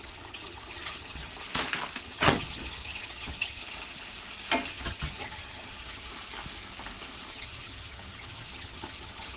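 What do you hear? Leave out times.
Tilapia fillets frying in hot oil in a cast iron skillet: a steady sizzle, with a few sharp pops and clicks.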